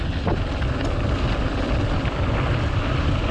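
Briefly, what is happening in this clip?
Wind buffeting a handlebar-mounted GoPro's microphone, with a mountain bike's tyres rumbling over a dirt trail on a fast downhill run.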